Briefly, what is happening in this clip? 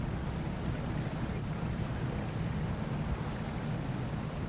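Evening chorus of crickets and other night insects: a continuous high trill with a regularly pulsing chirp under it, over a low steady hum.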